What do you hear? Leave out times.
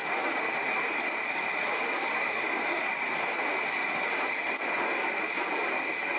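Night insects chirring steadily at several high pitches, over a steady rushing hiss.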